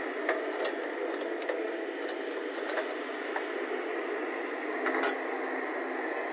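JCB JS140 tracked excavator's diesel engine running under load as it digs and swings soil, heard as a steady thin hiss with several sharp clanks, the loudest about four and a half seconds in.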